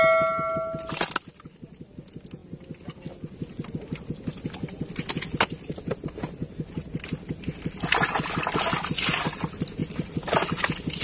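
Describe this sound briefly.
Hands squelching and slapping through wet mud and shallow water, with many small wet clicks and splashes.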